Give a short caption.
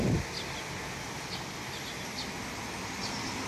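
Road traffic.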